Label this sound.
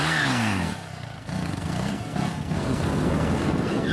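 motorcycle engine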